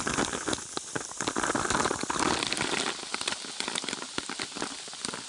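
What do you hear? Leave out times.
Waterfall water striking an action camera during an abseil down the falls: scattered drops crackle on the camera, growing denser.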